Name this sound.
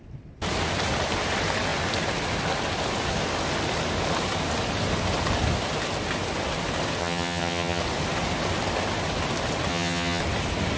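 rain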